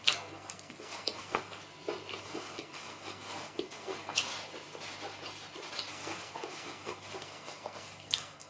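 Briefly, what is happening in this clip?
Close-up eating sounds: chewing and wet lip smacks on a mouthful of soft rice and beans porridge, broken by irregular sharp clicks. Among them a plastic spoon scrapes and taps a glass dish as it scoops more food.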